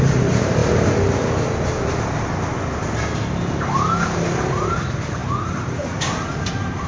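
Puppy whining in short rising-and-falling squeaks, about one every two-thirds of a second from halfway through, over a steady background rumble.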